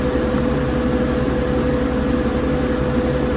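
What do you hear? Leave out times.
Steady background hum and hiss with one constant mid-pitched tone, unchanging throughout; no distinct taps or clicks stand out.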